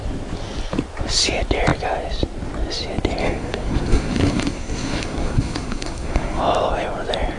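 A deep, low boom that fades away smoothly over about five seconds, with soft whispering over it.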